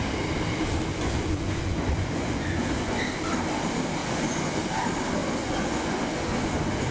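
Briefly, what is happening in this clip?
Container freight train's wagons running past close by: a steady, loud rumble and rattle of wheels on the rails that holds throughout.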